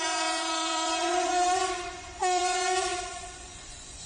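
Air horn of an Indian Railways WAG-5 electric locomotive heading a goods train, sounded in two blasts of one steady note. The first is already sounding at the start and holds about two seconds. The second is about a second and a half long. Each sags slightly in pitch as it trails off.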